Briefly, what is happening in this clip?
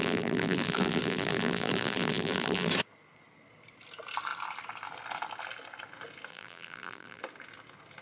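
A Pohl Schmitt glass electric kettle at a rolling boil.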